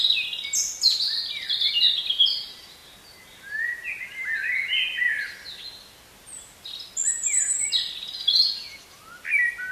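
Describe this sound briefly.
Birdsong.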